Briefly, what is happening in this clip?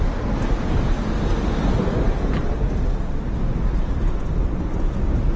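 Bicycle rolling over cobblestones: a steady rumble from the tyres and bike on the uneven stone, mixed with wind noise on the microphone, with a few faint clicks.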